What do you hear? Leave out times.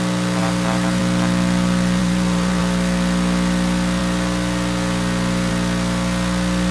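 Steady electrical mains hum with a stack of overtones on the recording line.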